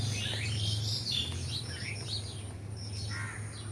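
Small birds chirping and calling, many short notes and quick gliding chirps, with a run of rapid repeated high notes near the end, over a steady low hum.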